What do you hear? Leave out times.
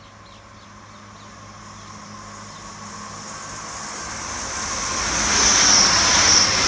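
Two trains passing at speed, one after the other.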